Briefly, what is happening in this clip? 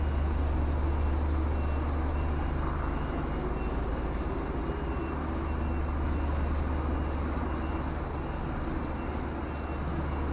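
Scania truck's diesel engine running low and steady while reversing, its reverse alarm beeping at a steady pace.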